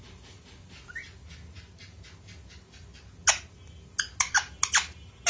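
Rose-ringed parakeet giving short, sharp calls: one loud call about halfway in, then a quick run of half a dozen more and another near the end.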